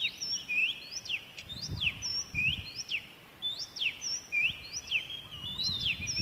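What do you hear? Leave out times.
Oriental magpie-robin singing.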